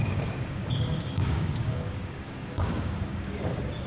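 A volleyball being struck during a rally: three sharp hits about a second and a half apart, the middle one the loudest, echoing in a large sports hall.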